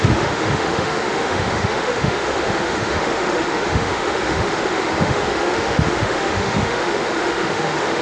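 Steady background hiss and rumble with a few faint, light taps scattered through it.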